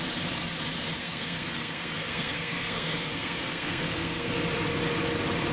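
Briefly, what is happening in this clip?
Scania P94G 310 street-sweeper truck running as it sweeps: a diesel engine with a steady high hiss from its sweeping gear and spinning side brush.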